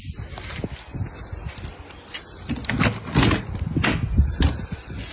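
Travel trailer entry door being unlatched and opened: a few knocks about two and a half seconds in, then a sharp latch click a second later, after quieter handling noise.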